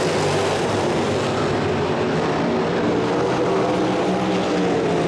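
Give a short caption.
A field of winged sprint cars' V8 engines racing together on a dirt oval, their pitch repeatedly rising and falling as the cars lift and get back on the throttle.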